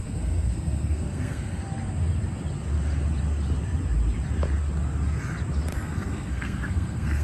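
Wind buffeting the microphone as an uneven low rumble over faint outdoor background noise, with a few faint, short animal calls in the second half.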